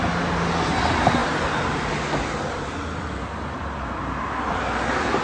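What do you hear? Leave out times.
Road traffic: several vehicles passing on the street one after another, each rush of tyre and engine noise swelling and fading.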